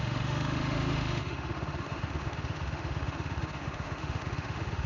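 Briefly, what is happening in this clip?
A vehicle engine idling steadily and faintly.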